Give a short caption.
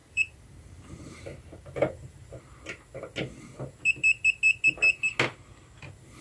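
Kaiweets ST120 pen multimeter beeping in live-wire-detect mode as it is held near live mains wiring: a few short high beeps.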